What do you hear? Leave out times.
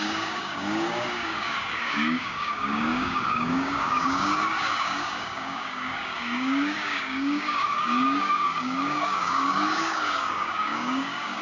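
BMW 325i (E36) with its 2.5-litre straight-six revving up and down in repeated short rises while the rear tyres squeal continuously as the car drifts in circles on wet asphalt.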